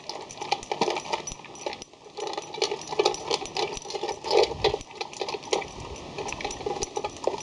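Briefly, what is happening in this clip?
Labrador puppy gulping dry kibble from a stainless steel bowl: rapid, irregular clattering and rattling of kibble and muzzle against the metal, with a couple of short lulls.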